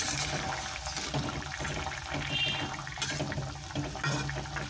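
Thin fish curry bubbling gently in a kadai, with a few light clicks of a spatula against the pan.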